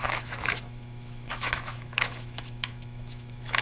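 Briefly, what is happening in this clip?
Pages of a paperback picture book being opened and turned, a handful of short paper rustles over a steady low hum.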